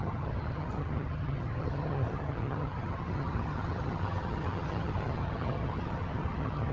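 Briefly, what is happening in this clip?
Steady outdoor background rumble, strongest in the low end.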